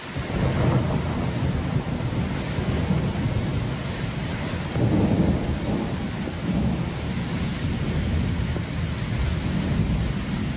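Wind buffeting the microphone: a loud, rough low rumble that swells and eases in gusts.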